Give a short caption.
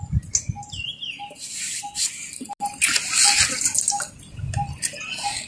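Hands working a cut-open palmyra palm fruit (ice apple), giving scattered crunches and sharp cracks from the fibrous husk, four of them louder.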